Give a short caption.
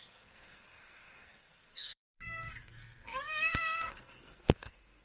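Birds calling.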